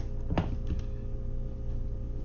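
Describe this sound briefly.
Steady low hum of background room noise with a few short, light clicks and taps as small objects are handled on a workbench.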